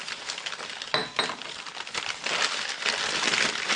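Wrapping rustling and crinkling as clear glass pieces are handled and unpacked, with two sharp glass clinks of coasters knocking together a little over a second in.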